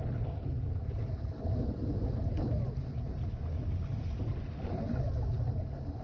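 Heavy wind buffeting the microphone, over water rushing and splashing along the hull and float of an OC-1 outrigger canoe being paddled through wind-blown chop.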